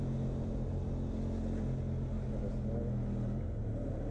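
Benelli TRK 502 X's 500 cc parallel-twin engine pulling the fully loaded bike up a steep climb in second gear, a steady low engine drone. On the taller 15-tooth front sprocket the engine is still coping on the slope in second.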